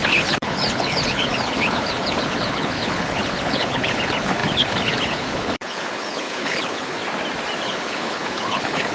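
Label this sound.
chicks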